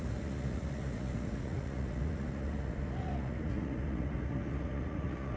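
Inside a Stadler electric railcar: the steady hum and rumble of its running equipment while it stands at a platform. About four and a half seconds in, a steady higher whine from the traction drive comes in as the train starts to pull away.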